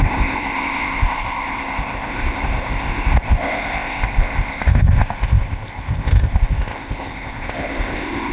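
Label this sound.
dirt bike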